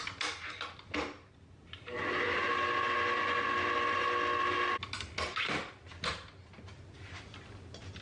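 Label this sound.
stand mixer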